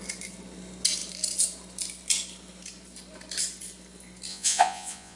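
Kitchen knife peeling cassava root by hand: faint, irregular scraping and slicing strokes of the blade through the thick bark, the sharpest one a little before the end.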